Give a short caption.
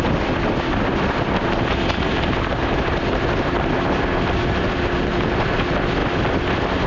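Wind rushing over the microphone while riding a Can-Am Ryker 900, with the steady hum of its three-cylinder engine underneath.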